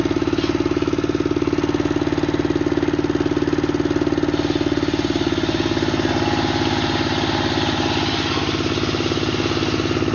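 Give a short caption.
Single-cylinder Dongfeng diesel engine running steadily at a constant speed, driving a circular wood saw.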